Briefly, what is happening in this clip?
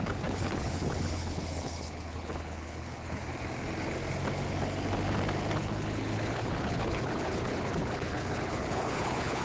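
Sidecar motorcycle's engine running at road speed, heard loud from on board with heavy wind rush on the microphone.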